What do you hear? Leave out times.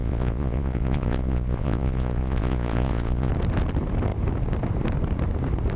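Steady wind and road noise of a car driving at highway speed, with wind buffeting the microphone.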